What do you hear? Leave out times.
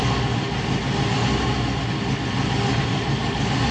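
Chevrolet Silverado's V8, newly fitted with an LT4 supercharger and an aftermarket cam, idling steadily with the hood open. It runs nice and quiet, with no valve train noise.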